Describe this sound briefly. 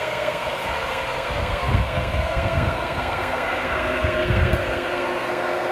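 Steady hum of an electric motor-driven honey pump running.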